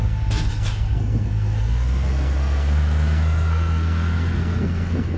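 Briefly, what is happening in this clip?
Motor vehicle engine running steadily as it drives.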